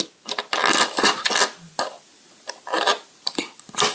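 LEGO minifigure and round pizza piece being handled and pressed into a minifigure's hand close to the microphone: a run of irregular plastic clicks, taps and scrapes.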